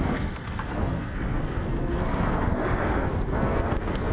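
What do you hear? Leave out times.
Wind buffeting the action camera's microphone as a mountain bike is ridden fast on a dirt trail, with tyre noise and scattered clicks and rattles from the bike over rough ground.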